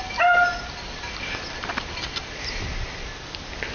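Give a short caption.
Beagle baying: three drawn-out cries held on one pitch.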